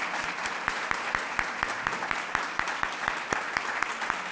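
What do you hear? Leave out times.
Audience applause.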